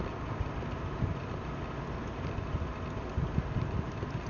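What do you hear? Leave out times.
Wind buffeting the microphone: a steady low rumble broken by irregular low thumps, with a few faint clicks.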